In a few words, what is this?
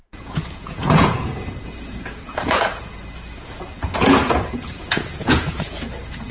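puppy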